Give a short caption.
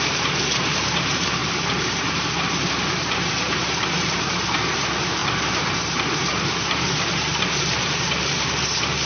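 Heidelberg Quickmaster DI 46 Plus four-colour offset litho press running at a steady speed: a loud, even, dense mechanical clatter over a constant low hum.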